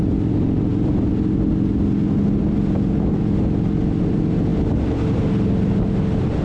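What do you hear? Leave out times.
Motorcycle engine running steadily at highway speed under loud wind rush.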